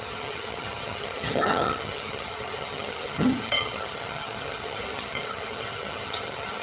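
A metal fork clinking and scraping against a ceramic bowl as noodles are picked up. There is a short scrape about one and a half seconds in, then a dull knock and a sharp ringing clink near four seconds, and a couple of faint taps after.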